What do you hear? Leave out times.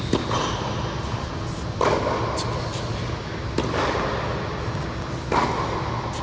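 Tennis rally.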